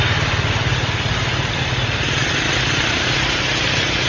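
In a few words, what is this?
vehicle engine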